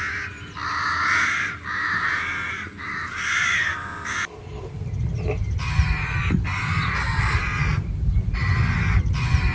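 Corvids calling: harsh calls repeated about once a second. A low rumble joins underneath about halfway through.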